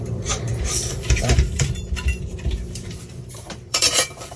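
Metal parts of a Camp Chef Stryker backpacking stove being handled and fitted together on a propane canister: scattered light clicks and knocks, with two sharper clicks about four seconds in.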